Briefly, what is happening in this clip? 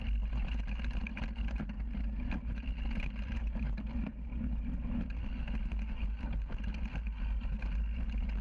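Mountain bike descending a rocky dirt trail at speed, heard from a camera mounted by the rear wheel: steady wind rumble on the microphone over the knobby tyre rolling on dirt and stones, with frequent small knocks and rattles from the bike.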